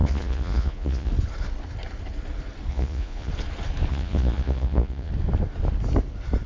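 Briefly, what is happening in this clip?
Wind buffeting a chest-mounted GoPro Hero 4's microphone during a mountain bike descent, a heavy steady rumble. Frequent short knocks and rattles come from the bike and its tyres on the bumpy dirt singletrack.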